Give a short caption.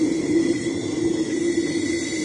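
Oxy-fuel cutting torch hissing steadily as it burns a slot through the steel housing of a truck spring brake chamber, to disarm its loaded spring.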